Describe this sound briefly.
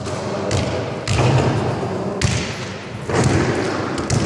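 Basketballs bouncing and thudding on a sports hall floor: a string of irregular impacts, each echoing around the large hall.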